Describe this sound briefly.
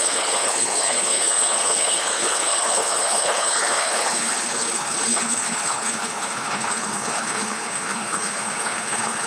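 Twin-turboprop PZL M28 Bryza running on the ground, a steady high turbine whine over the propeller drone.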